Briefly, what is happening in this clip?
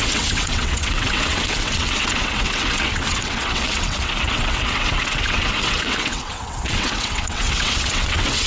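Mountain bike descending a wet, rough trail: wind buffeting the microphone with a heavy rumble, tyres rushing over the dirt, and frequent knocks and rattles from the bike over bumps.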